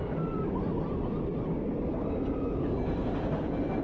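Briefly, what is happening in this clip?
Roller coaster train running fast along its steel track, with a steady rush of wind and rumble on the front-row microphone.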